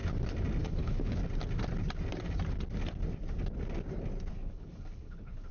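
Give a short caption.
Glider cockpit rattling and rumbling as the sailplane rolls along the ground on its landing roll, dense irregular knocks over a low rumble.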